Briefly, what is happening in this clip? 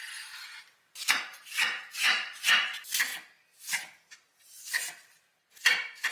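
Chef's knife chopping on a wooden cutting board.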